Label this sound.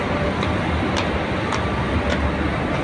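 footsteps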